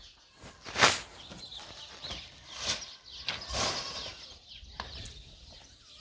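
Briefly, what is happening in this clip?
A few sharp knocks.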